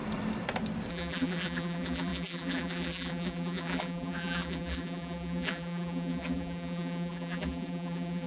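Hands handling a cleaning swab and small plastic parts: a scatter of sharp clicks and crinkling rustles, busiest from about one to five seconds in, over a faint steady hum.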